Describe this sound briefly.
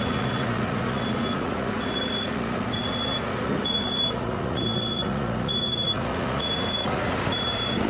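A John Deere 210LE landscape tractor's 4.5-litre four-cylinder turbo diesel running, its engine speed rising and falling several times.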